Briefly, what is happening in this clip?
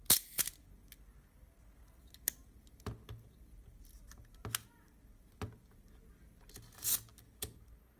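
Contarex SLR's cloth focal-plane shutter being cocked and fired by hand with the camera opened up. Sharp mechanical clicks.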